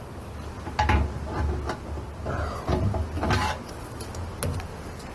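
Metal hand tools clanking and scraping against the steel hydraulic reservoir and its suction filter as the filter is worked loose: a few sharp knocks about one, three and four and a half seconds in, with rattling and scraping between them.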